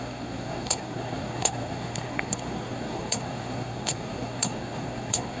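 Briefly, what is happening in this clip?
Computer mouse button clicking.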